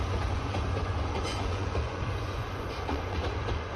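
The Okuizumo Orochi trolley train, loco-hauled coaches and open trolley cars, rolling past at speed. Its wheels click and clack over rail joints above a steady low rumble.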